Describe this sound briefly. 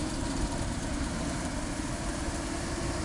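CLAAS Lexion 530 combine harvester running at working speed while cutting a standing oilseed crop (camelina): a steady, loud drone of its diesel engine and threshing machinery.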